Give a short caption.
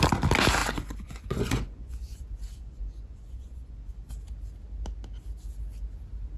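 Soap bar wrappers being torn open and crinkled by hand, in bursts of crackling and tearing with quiet gaps between. First comes a paper wrapper.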